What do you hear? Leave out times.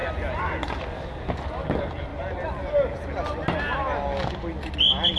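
Bike polo play on an outdoor hardcourt: players shouting and calling over a steady low rumble, with several sharp knocks of mallets striking the ball.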